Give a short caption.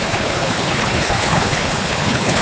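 Ocean surf breaking and washing up onto a sandy beach: a steady rush of waves, with wind on the microphone.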